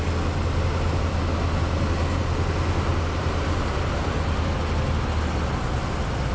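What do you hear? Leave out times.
Bus diesel engine running at low speed, heard from the driver's cab as a steady low drone.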